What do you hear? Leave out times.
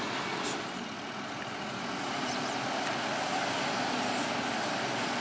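Fendt 720 Vario tractor's engine running steadily while it tips a trailer load of chopped maize at the silage clamp.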